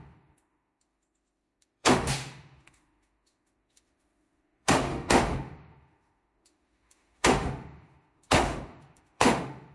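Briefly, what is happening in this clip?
Glock 21 Gen 5 pistol in .45 ACP fired shot after shot, about two dozen single shots at an uneven pace, some in quick pairs and runs with short pauses between.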